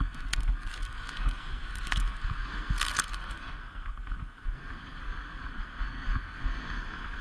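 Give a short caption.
A sport toboggan's runners hissing steadily over the packed snow of a sledding run, with a low rumble and frequent knocks and rattles from bumps along the way.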